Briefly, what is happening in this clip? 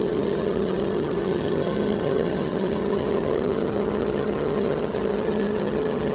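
A 1991 Mazda MX-5's 1.6-litre four-cylinder engine heard from inside the cabin while lapping a race track.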